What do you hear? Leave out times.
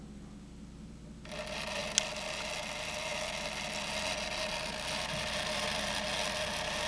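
A homemade Van de Graaff generator switched on.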